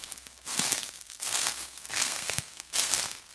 Soundscapes > Nature
Down in the local woods, Spring. Tascam Dr-05
Crunch, leaves, rustle, rustling, twigs, Walking